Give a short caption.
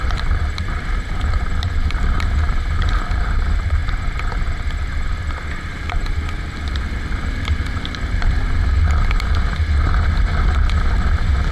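Motorcycle ridden on a wet road in the rain: a steady rumble of wind on the microphone over road noise, broken by scattered sharp ticks of raindrops striking the camera.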